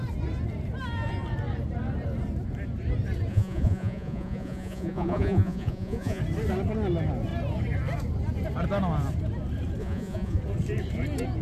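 Several people talking and chattering over a steady, heavy low rumble.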